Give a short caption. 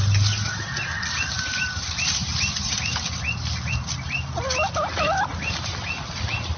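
Chickens foraging in dry grass.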